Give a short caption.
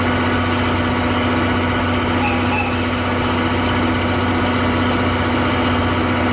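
Underfloor DMF15HZ-G diesel generator engine of a 14-series Suhafu 14 passenger car, running at a constant speed with a steady hum. It is generating the train's service power for air conditioning and lighting.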